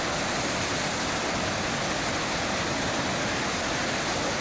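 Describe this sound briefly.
Kettle River in high flood pouring over the Cascades falls and through a rocky gorge: a loud, steady rushing of whitewater.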